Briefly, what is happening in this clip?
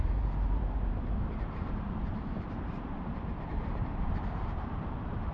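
Steady outdoor noise like road traffic.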